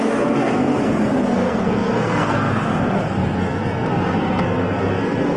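A pack of street stock race cars running at racing speed on an oval, several engines layered into one steady dense sound. Their tones slide in pitch as the cars pass by.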